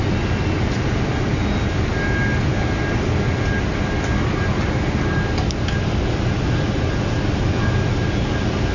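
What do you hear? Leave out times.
Low, steady rumble of the engines of the large passenger ferry MV St. Pope John Paul II as it pulls away from the pier.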